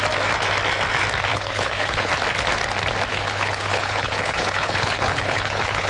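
Studio audience applauding steadily: dense clapping from many hands.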